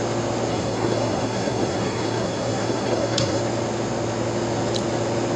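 Mouth sounds of someone eating grapes: a sharp wet click about halfway through and a fainter one near the end, over a steady hiss and hum.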